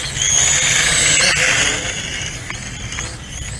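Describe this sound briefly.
Small toy quadcopter's motors and propellers whining in flight.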